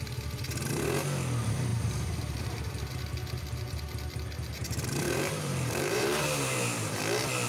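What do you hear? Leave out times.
Honda Astrea Legenda's single-cylinder four-stroke engine with a newly fitted Supra X 125 carburettor, idling steadily while its air screw is being set.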